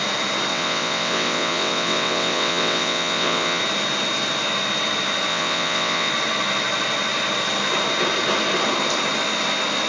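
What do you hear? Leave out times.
CNC milling machine cutting herringbone (double-helical) gear teeth into a metal blank on a rotary axis: a steady machining noise with a constant high whine over it.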